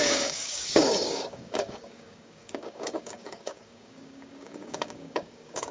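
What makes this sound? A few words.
hiss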